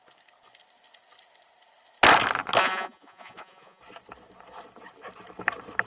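Speargun fired underwater: a sudden loud crack about one and a half seconds in, followed half a second later by a second burst of noise, then scattered faint clicks.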